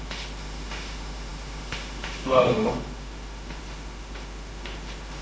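Chalk on a blackboard: a scatter of short clicks and taps as grid lines and small marks are drawn. About two and a half seconds in comes one brief voiced sound from the man, a short word or hum that falls in pitch.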